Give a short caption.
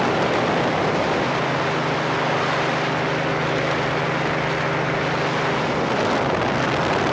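Open-cockpit light aircraft in flight: a steady engine drone under heavy rushing wind on the microphone.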